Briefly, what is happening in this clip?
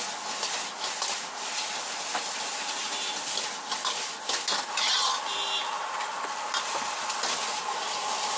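Shrimp fried rice sizzling in a wok, with a metal ladle scraping and clanking against the pan as it is stirred and tossed. The sizzle is steady.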